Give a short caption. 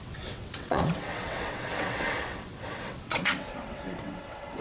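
Scattered metal clanks, clicks and knocks from handling and adjusting a drill-holder jig and the lathe's tool-rest fittings.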